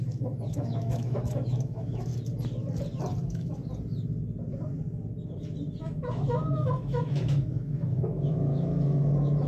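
Aseel rooster calling, clucking at first, then crowing from about six seconds in, louder toward the end. A steady low hum runs underneath.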